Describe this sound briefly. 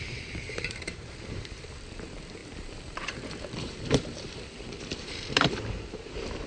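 Mountain bikes rolling over rock and trail.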